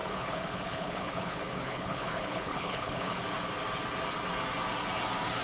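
Car engine idling steadily under the open hood. The engine has a vacuum leak that leaves it running lean, setting a P0171 lean code.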